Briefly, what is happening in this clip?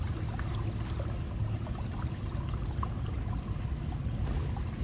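Shallow water trickling steadily over a low rumble.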